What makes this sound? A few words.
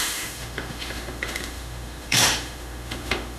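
toy parts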